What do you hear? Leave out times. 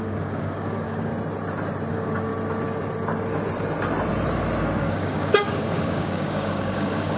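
Hydraulic excavator at work: its diesel engine runs steadily under a hydraulic whine that rises and falls.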